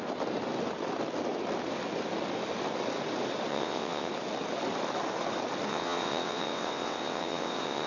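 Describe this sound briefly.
Personal hovercraft running at speed over water: a steady, loud engine and ducted-fan noise with a faint high whine.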